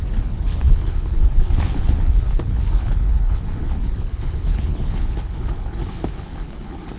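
Gusty wind buffeting the microphone in a low, uneven rumble, with a few faint taps; the gusts ease near the end.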